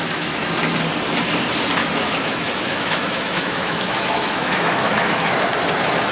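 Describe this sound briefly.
H0-scale model electric locomotive (ACME SŽ 342 converted to the Märklin system) running along the track, its five-pole flywheel motor whirring and its wheels rattling over the rails.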